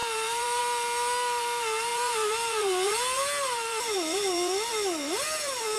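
Handheld cut-off wheel grinding through the steel tube of a shock absorber: a steady high whine over a hiss of cutting. From about halfway through, the pitch keeps dipping and recovering as the wheel bogs under load in the cut.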